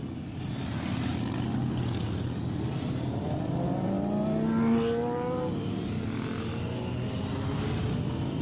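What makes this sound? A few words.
motorcycles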